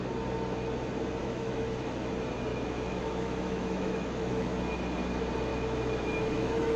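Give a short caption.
Tractor-drawn feed mixer wagon running as it unloads feed along the feed bunk.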